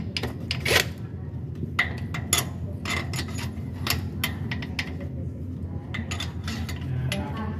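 Irregular metallic clicks and clinks of steel bolts and a socket extension. The bolts are being set into the housing of a newly fitted engine balancer shaft assembly.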